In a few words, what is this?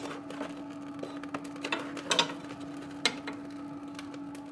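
boiler poker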